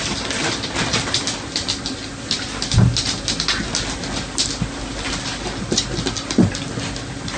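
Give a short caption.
Dogs playing: claws clicking and scrabbling on a tiled floor and paws scuffling on mats in quick, irregular patters.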